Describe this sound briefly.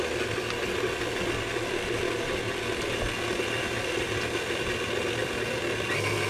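Hobart stand mixer running, its motor humming steadily as the flat beater turns through cookie dough in a steel bowl.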